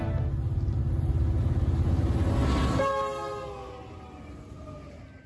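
Diesel locomotives of a double-stack container freight train passing close at speed, engines loud, with the air horn sounding. About two and a half seconds in, the lead units go by and the horn's pitch drops, then the sound fades as the train moves away.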